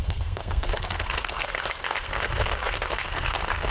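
Crowd applause: many hands clapping in a dense, irregular patter that starts a fraction of half a second in.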